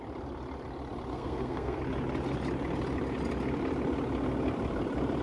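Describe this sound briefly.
Diesel engine of a 2007 Freightliner Columbia semi tractor idling steadily.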